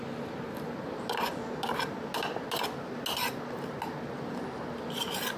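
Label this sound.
utensil on bowl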